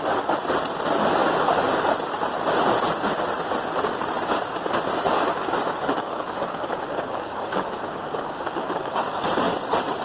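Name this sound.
river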